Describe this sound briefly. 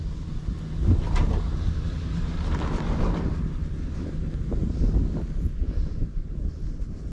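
Wind rushing over the microphone on a moving chairlift: a steady low rumble with a few short clicks and knocks.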